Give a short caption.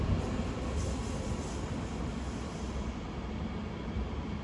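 A regional multiple-unit train running close past on the rails.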